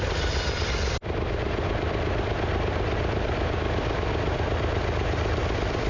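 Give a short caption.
Stationary engine driving a sawmill's belt-driven circular saw, running loud and steady at close range with a fast, even chugging rumble.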